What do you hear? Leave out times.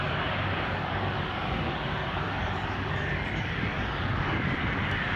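Airbus A330 airliner's twin jet engines running at taxi power.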